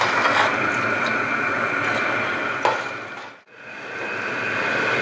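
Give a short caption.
Metal spoon stirring soaked peas and grain in a stainless steel pot, clinking against the pot a few times, over a steady hiss.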